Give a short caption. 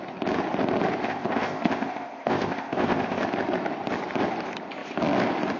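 Aerial fireworks display: a continuous barrage of shell bursts, many sharp bangs close together, with crackling and a steady rumble between them that never lets up.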